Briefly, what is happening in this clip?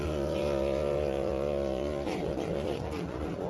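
NASCAR Cup Series race car's V8 engine revving hard during a victory burnout.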